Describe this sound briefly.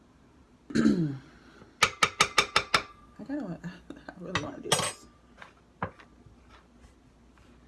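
Cornstarch being scooped by hand from a bowl and eaten.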